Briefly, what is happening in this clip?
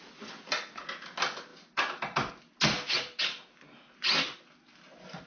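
About six short bursts from a cordless drill-driver on the fasteners of a snowmobile's rear bumper, with rattling and scraping of the parts in between.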